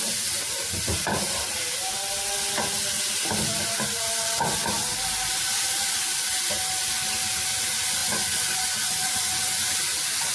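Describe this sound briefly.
Shredded cabbage, carrot, capsicum and onion sizzling in oil in a nonstick frying pan while a wooden spatula stirs and scrapes them, with frequent short knocks of the spatula against the pan. Vegetables being sautéed for a sandwich filling.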